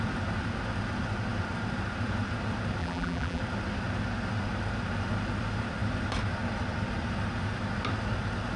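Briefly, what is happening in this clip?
A steady mechanical hum.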